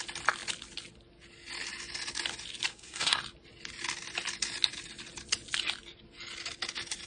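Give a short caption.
Straight blade scraping across a bar of soap, shaving off flakes and powder.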